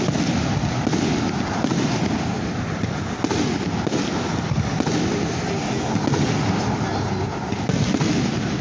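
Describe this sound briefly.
Aerial firework shells launching and bursting in quick succession.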